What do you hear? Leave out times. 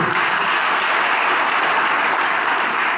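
Audience applauding.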